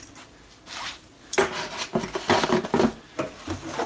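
Handling noises as a metal keychain is put away among cardboard gift boxes: a sharp clack about a second in, a run of clinks and knocks, and another sharp clack near the end.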